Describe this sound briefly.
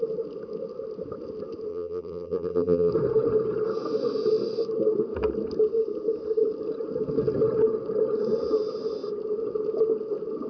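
Scuba diver breathing through a regulator underwater.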